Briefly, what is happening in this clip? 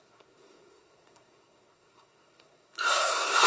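Cordless drill/driver driving screws through a sheet-metal flange into a wooden cam.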